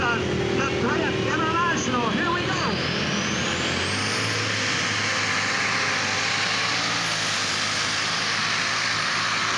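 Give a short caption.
Super Stock pulling tractor's turbocharged diesel engine at full power through a pull.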